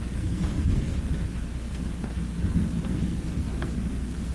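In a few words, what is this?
thunder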